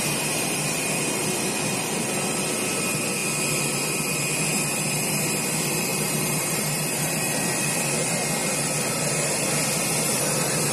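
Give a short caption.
Jet airliner's turbofan engines running at taxi power: a steady rushing hiss with a high whine on top.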